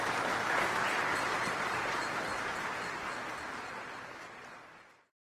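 Audience applauding, swelling during the first second and then fading away until it cuts off about five seconds in.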